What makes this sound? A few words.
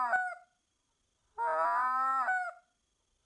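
goose call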